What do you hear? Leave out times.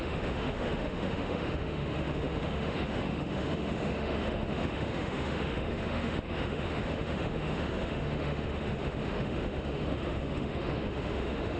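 BMW F650GS motorcycle engine running at a steady cruise, with wind and road noise.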